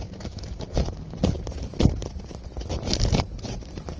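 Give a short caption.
Irregular knocks, clatters and scrapes from handling a boat fishing rod and reel, with rough rumbling noise.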